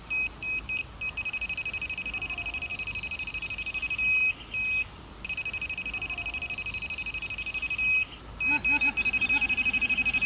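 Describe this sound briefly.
GP Pointer 2 handheld pinpointer beeping as it is probed in a dug hole: a few short high beeps.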